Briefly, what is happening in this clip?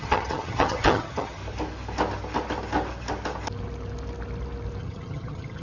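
Marinated chicken sizzling in a hot kadai.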